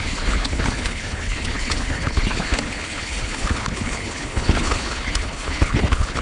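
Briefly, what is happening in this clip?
Mountain bike riding down a dirt trail: tyre noise and the bike rattling, with many sharp knocks over bumps and roots, over a steady rumble of wind on the microphone.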